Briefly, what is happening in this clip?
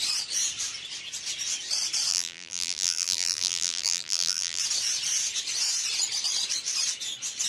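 Caged budgerigars chattering and warbling in a continuous high twitter, dipping briefly now and then.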